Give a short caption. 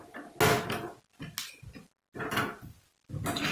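Plastic K'nex rods and connectors clicking and rattling as they are handled and snapped together.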